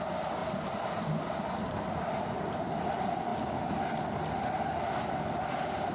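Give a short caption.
Tyne and Wear Metro train running at speed, heard from inside the car.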